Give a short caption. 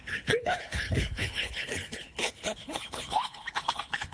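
Fast, dense clicking throughout.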